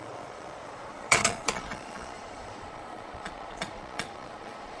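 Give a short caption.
Cooking utensil knocking against a stainless steel pan while stirring a cream sauce.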